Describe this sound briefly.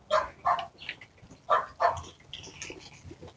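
A dog barking in short pairs of barks.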